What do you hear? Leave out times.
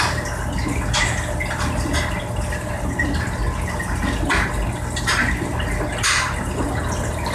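Steady low hum and faint water trickle of an aquarium filter, with a few short crinkles of the foil face-mask sachet as it is handled.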